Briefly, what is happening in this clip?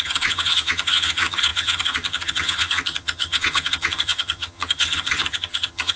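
Continuous fast typing on a mechanical keyboard with lubed Ergo Clear tactile switches on an aluminium plate in a UTD 360c case, with GMK keycaps.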